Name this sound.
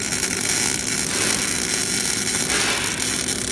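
welding arc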